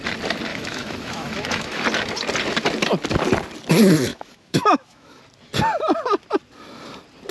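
Mountain bike rolling over rough dirt trail: steady tyre and rushing noise with quick rattling clicks, which stops about halfway through. Then the rider's voice in short exclamations, with a few sharp knocks.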